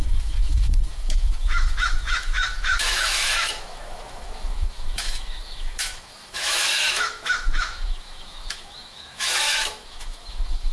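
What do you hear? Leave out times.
Metal spatula scraping and clanking across a Blackstone steel griddle top, pushing leftover cooked ground beef into a tray: a string of short, sharp scrapes at an irregular pace, some with a brief ringing squeal.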